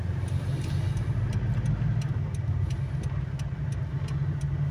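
Car engine and road noise heard from inside the cabin during a turn, with the turn-signal relay ticking steadily, roughly two to three clicks a second, from about a second in.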